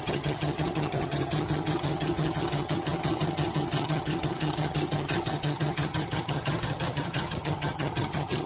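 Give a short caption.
CNY E900 portable embroidery machine stitching a design at speed: a rapid, even chatter of needle strokes, running smoothly on its test run after servicing.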